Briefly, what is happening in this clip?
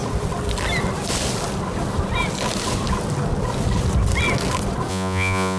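Domestic fowl calling, with many short, repeated calls, mixed with scattered sharp clicks and knocks.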